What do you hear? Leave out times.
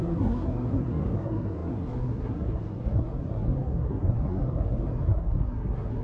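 Atlantic surf breaking along a sandy beach, a steady low rush of waves, with wind buffeting the microphone.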